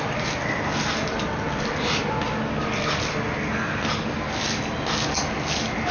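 Wet squishing and clicking of eating by hand: fingers kneading rice with chana dal and curry on a steel plate, together with chewing. The sounds come as irregular short smacks, with two sharper ones near the end.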